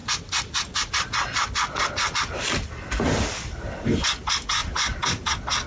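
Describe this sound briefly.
Faber-Castell Pitt big-brush pen strokes on paper.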